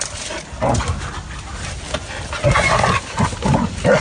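Dogs milling about close by and panting, with a short louder sound a little after four seconds in.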